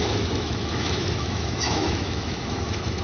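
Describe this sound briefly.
KiwiRail DX class diesel-electric locomotive idling with a steady low rumble as it turns slowly on a turntable.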